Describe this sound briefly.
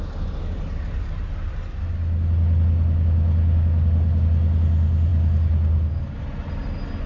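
Scania S650's 16-litre V8 diesel engine heard from inside the cab in slow traffic.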